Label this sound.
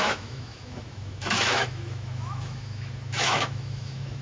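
hoe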